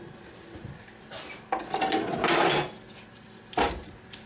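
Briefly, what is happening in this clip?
Pots, pans and metal utensils being handled in a kitchen: irregular clinks and clatters, with a couple of longer scraping bursts.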